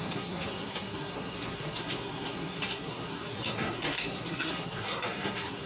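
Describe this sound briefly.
Drilling-rig machinery running with a steady hum, over which steel drill pipe and pipe-handling tools on the rig floor clank and clink sharply several times.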